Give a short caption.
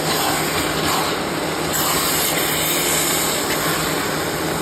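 Grated carrots cooking down in ghee in a kadhai, with the milk dried off: a steady hiss and sizzle, and a few soft stirring scrapes.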